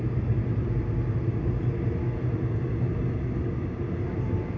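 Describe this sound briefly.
Seoul Subway Line 6 train running between stations, heard inside the car: a steady rumble of the wheels and running gear on the track.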